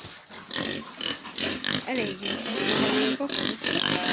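A group of domestic pigs grunting and squealing in short, irregular calls, the loudest a high squeal about three seconds in.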